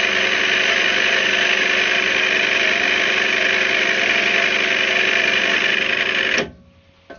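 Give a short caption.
Mini lathe running at a steady speed with an even motor-and-gear whine, turning a small M4 hex screw held in a collet chuck.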